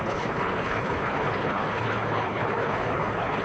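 A steady, even rushing noise with a low hum underneath.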